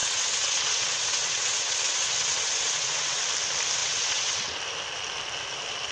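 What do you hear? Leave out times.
Okra, onions and tomatoes sizzling steadily in hot ghee in a pot, frying.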